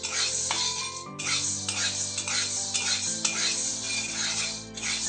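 A spatula stirring and scraping dry whole mung beans in a hot kadai as they roast, in repeated strokes a few times a second.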